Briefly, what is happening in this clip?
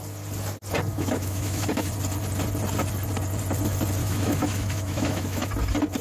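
Parts-washer pump humming steadily while a rear seal plate is scrubbed with a scouring pad and brush in the washer, with rubbing and small knocks.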